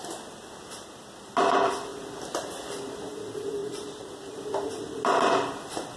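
Two loud clinks of kitchenware against a blender jar, about four seconds apart, each leaving a short ringing tail, as ingredients are added to the blender.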